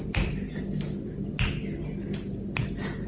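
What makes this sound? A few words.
spaghetti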